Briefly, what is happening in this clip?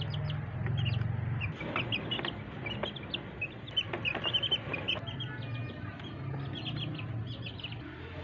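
Chickens clucking in many short calls in quick succession, over a low steady hum.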